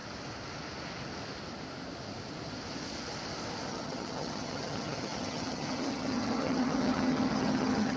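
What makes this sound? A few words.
car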